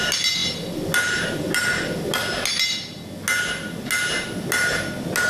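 Blacksmith's hammer striking red-hot steel bar on an anvil: a steady rhythm of blows, about two a second, each with a short bright metallic ring.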